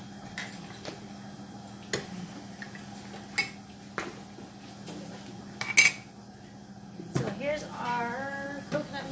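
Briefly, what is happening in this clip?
Scattered clinks and knocks of kitchen utensils and containers being handled on a counter.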